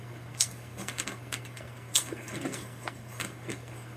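Close-miked eating sounds from a man chewing rice and dried fish by hand: a dozen or so sharp, irregular wet clicks and mouth smacks, over a steady low hum.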